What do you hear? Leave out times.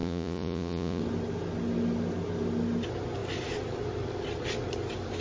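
Hand vegetable peeler scraping the skin off a raw red potato in a quick run of short strokes, over a steady low hum.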